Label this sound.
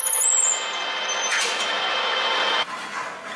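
lathe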